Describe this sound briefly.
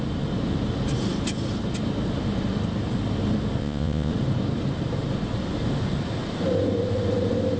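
Light aircraft's engine noise heard in the cockpit at takeoff power through lift-off and the initial climb, a steady dense drone.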